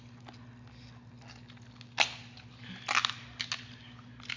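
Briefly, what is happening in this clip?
King crab leg shell cracking and snapping as it is pried apart by hand.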